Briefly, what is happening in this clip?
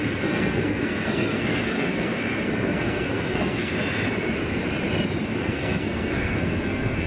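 Eastbound BNSF freight train locomotive sounding its horn in several blasts as it approaches.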